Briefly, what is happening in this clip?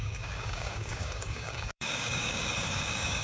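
Portable butane camping stove burner hissing steadily under a stainless gooseneck kettle as the water heats.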